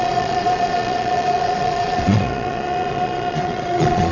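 Sheet metal press brake running with a steady whine. There is a low knock about two seconds in as the ram closes the 3D printed die on a 0.025-inch copper blank, and a softer bump near the end.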